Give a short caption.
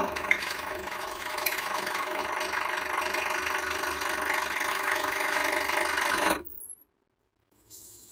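Hydraulic press running with a steady mechanical hum as its ram crushes a plastic pipe, with a couple of sharp clicks from the pipe giving way.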